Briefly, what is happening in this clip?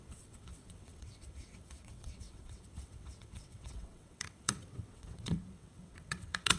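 Small RC crawler axle being handled and worked on: scraping and light clicks of a small hobby tool and fingers on the plastic diff cover, its screws and the axle housing.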